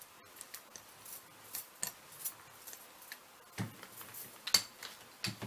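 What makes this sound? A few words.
paint brayer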